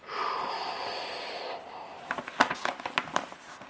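A long breathy hiss, then from about two seconds in sheet paper crackling and crinkling in sharp bursts as a folded paper plane is opened out by hand.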